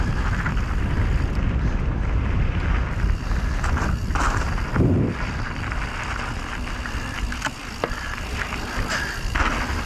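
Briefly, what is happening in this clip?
Mountain bike riding down a bike-park trail: wind buffeting the microphone, with tyres rolling over dirt and the Canyon Strive's chain and frame rattling.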